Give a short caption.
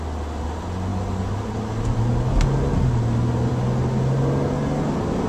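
Car pulling away from a standstill, heard from inside the cabin.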